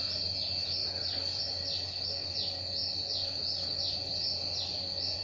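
A cricket trilling steadily, a high continuous note with a short falling chirp repeating about twice a second. A faint low steady hum lies beneath.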